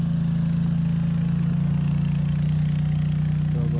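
An engine running at a steady speed, giving a low, even hum that does not rise or fall.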